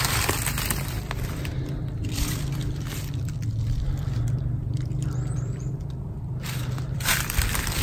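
Footsteps crunching through dry leaf litter on a forest floor, a few irregular steps with quieter pauses between them.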